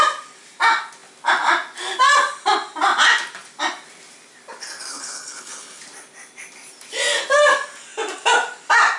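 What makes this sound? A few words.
clapping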